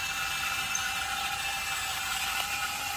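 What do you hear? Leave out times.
Huina RC excavator's electric track-drive motors and gearboxes running with a steady whine as the model drives on its tracks.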